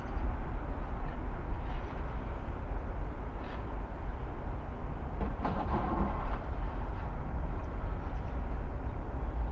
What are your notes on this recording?
surge of drill rattle coming from a house across the field. sounds of rubble being tossed into a container.